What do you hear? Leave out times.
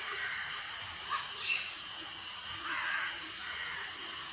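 Crows cawing again and again over a steady high-pitched drone.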